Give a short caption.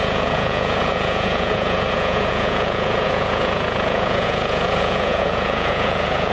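Airbus H145 twin-turbine helicopter hovering: a steady, loud rotor and engine noise with a constant whine running through it, unchanging in pitch and level.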